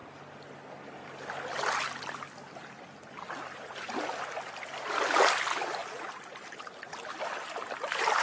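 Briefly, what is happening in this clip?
Sea waves breaking and washing up over a seawall onto the promenade.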